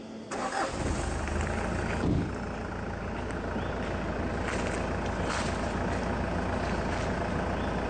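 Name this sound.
car engine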